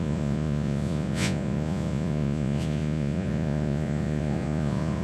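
Steady low hum made of several even tones, with a faint tick about one and a half seconds in.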